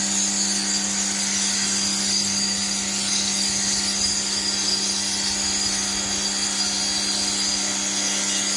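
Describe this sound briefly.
Total TGT11356 1800 W electric pressure washer running steadily at high pressure. Its motor and pump give a constant hum under the hiss of the water jet spraying onto glass solar panels.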